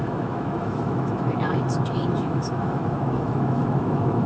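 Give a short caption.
Steady road and engine noise heard inside a moving car's cabin, even and unbroken throughout.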